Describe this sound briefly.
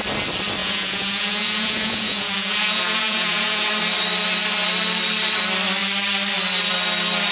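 Multirotor drone's electric motors and propellers buzzing steadily. Several tones drift slowly up and down against each other as the motors change speed, over a thin high whine.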